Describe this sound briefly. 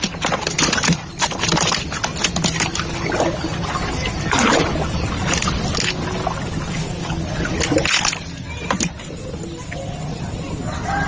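Wet gill net being hauled by hand into a wooden boat.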